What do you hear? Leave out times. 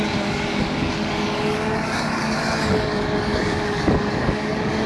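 John Deere tractor diesel engines and a PTO-driven JF 1350 trailed forage harvester running together while chopping grass for silage: a steady mechanical drone whose pitch drifts slightly now and then.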